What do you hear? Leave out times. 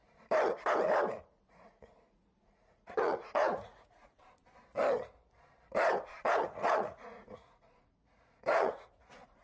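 Pinscher barking over and over, in single and clustered barks at uneven gaps, the first ones longer and rougher.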